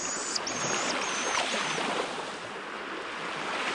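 Surf washing onto a shingle beach, swelling near the end. In the first two seconds a high, thin call sounds about four times over it.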